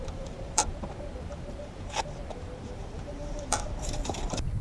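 A few sharp, faint clicks and taps of fishing rod and reel being handled on a boat: single clicks about a second and a half apart, then a quick cluster of them near the end, over a faint low rumble and a faint steady hum.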